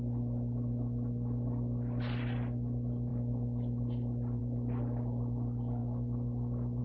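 Steady low electrical hum with several even overtones, unchanging throughout, with faint scattered room noises and a brief soft rustle about two seconds in.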